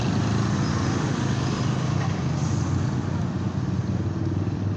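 A small engine running steadily at a low even pitch, over the general noise of a busy open-air market.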